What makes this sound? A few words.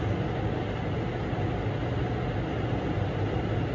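machine drone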